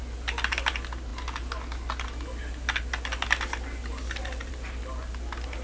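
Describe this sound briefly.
Computer keyboard typing: runs of quick key clicks in bursts with short pauses between them, over a steady low hum.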